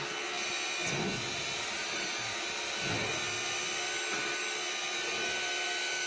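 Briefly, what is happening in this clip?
Holemaster CNC boring machine running.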